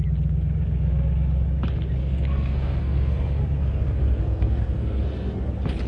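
A loud, steady low rumble with a few faint clicks.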